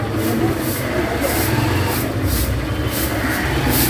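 Motorcycle engine running steadily at low speed, a continuous low hum, with faint voices in the background.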